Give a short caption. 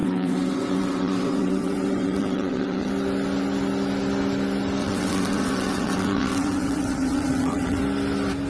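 Side-by-side UTV engines running at steady high revs while driving, two level engine notes held together.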